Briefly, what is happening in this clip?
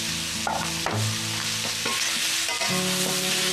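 Squid pieces in spiced oil sizzling in a black iron kadai while a metal spatula stirs and scrapes them.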